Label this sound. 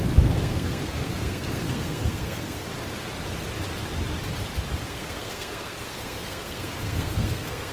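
thunderstorm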